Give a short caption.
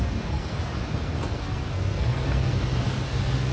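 Road traffic noise.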